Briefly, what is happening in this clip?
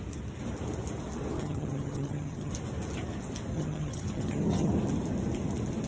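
Heavy thunderstorm rain pouring down, a steady hiss with the patter of drops striking hard surfaces.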